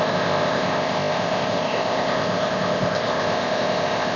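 Steady engine and propeller drone of a TL Ultralight Sting in level flight, heard inside the cockpit, with an even tone that does not change.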